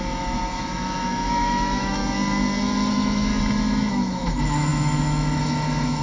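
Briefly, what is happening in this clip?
Mazda MX-5 Cup race car's four-cylinder engine heard from inside the cockpit, pulling hard under throttle. Its pitch climbs slowly.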